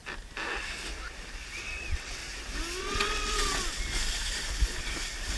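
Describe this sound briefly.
Plastic sled hull scraping and hissing steadily over snow as it is towed uphill on a rope.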